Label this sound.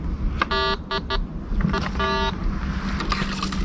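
metal detector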